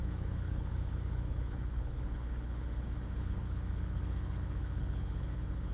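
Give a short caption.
Car engine idling steadily: an even, low hum that holds one pitch and does not change.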